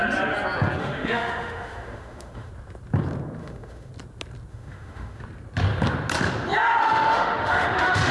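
Players' voices echoing in a gymnasium during an indoor cricket game, with a single thud about three seconds in, then loud shouting from about five and a half seconds in as play breaks out.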